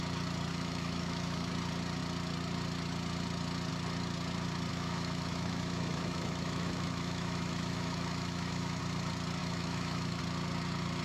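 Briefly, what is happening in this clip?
Small boat engine running steadily, pushing the wooden boat across the water.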